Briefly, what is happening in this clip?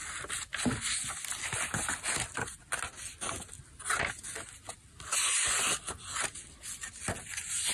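Paper pages of a junk journal made from an old Reader's Digest book, turned one after another by hand: irregular rustles and swishes of paper.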